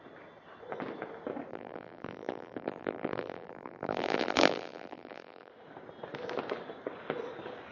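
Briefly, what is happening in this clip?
Many fireworks going off, a steady crackle of overlapping bangs and pops.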